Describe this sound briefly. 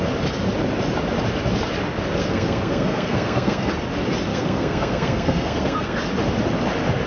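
Freight train of tank wagons rolling past close by: a steady, loud rumble of steel wheels with the clickety-clack of wheelsets over rail joints.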